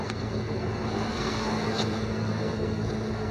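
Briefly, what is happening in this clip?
A Westsail 32 sailboat motoring under its inboard engine: a steady low engine drone under the rush of water along the hull, with some wind on the microphone.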